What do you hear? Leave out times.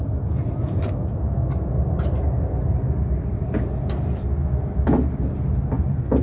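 Scattered clicks, taps and light knocks of a hand groping inside a 2002 Toyota Tacoma's door cavity for the outer door handle's linkage rod, over a steady low rumble.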